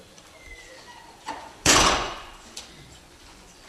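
A wooden door shut with one loud bang about two seconds in, ringing briefly in the room, with a softer knock just before it.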